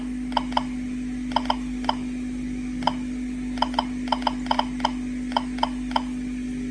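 Geiger-counter dosimeter clicking at uneven intervals, about two to three clicks a second, as it counts gamma from a smoke detector's americium-241 source held a few centimetres away. A steady low hum runs beneath the clicks.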